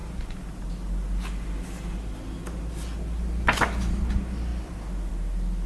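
Paper pages of a paperback colouring book being turned and handled, with a louder page rustle about three and a half seconds in and another near the end, over a steady low hum.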